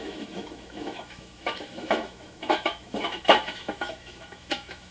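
Light metallic clicks and taps of a pressed-steel toy truck body part being slid on and its tabs seated in their slots, about a dozen irregular clicks.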